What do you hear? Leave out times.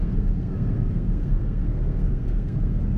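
Steady low rumble of an airliner cabin in flight, the engine and airflow noise heard from a seat inside a Boeing 787-9.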